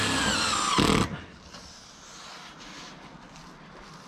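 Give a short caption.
Cordless driver screwing into steel roof flashing.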